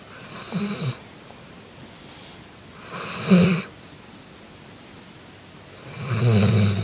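A dog snoring in its sleep: three long snores about three seconds apart, the last the longest. The dog is worn out after agility training.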